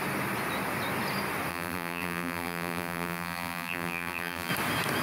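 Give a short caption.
Outdoor background noise, steady.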